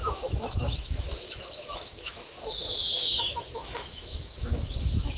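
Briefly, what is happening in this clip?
A flock of hens clucking softly as they forage on grass, in scattered short calls.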